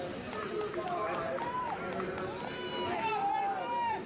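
Voices talking, not clear enough for words to be made out, over a steady outdoor background hiss.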